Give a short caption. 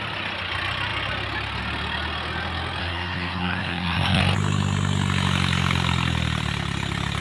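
Mahindra Arjun 605 tractor's four-cylinder diesel engine running under load as it hauls a full trailer of earth.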